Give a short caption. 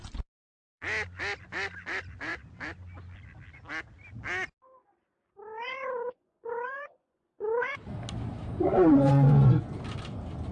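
A string of animal calls cut one after another.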